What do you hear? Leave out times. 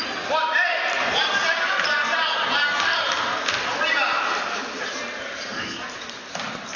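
Voices and chatter in a gymnasium during a free throw, with a few basketball bounces on the hardwood floor as the shooter dribbles before shooting.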